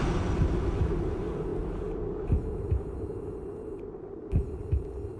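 Dramatic suspense background score of a TV serial: a sustained low drone with a handful of deep thumps at uneven spacing, held under a silent, tense pause.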